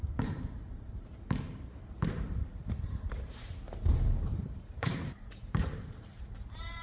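Basketball bouncing on an outdoor hard court: about six separate bounces at an uneven pace, with a heavier thud about three and a half seconds in as a shot comes down at the hoop.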